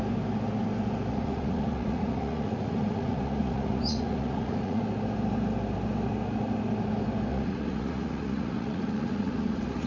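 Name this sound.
squeaks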